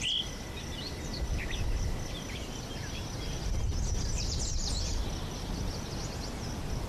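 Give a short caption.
Outdoor ambience of many small birds chirping and singing over a steady high-pitched buzz.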